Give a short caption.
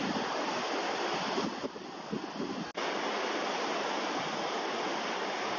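Water of a partly frozen waterfall pouring steadily over rock into an icy pool, a continuous rush of falling water.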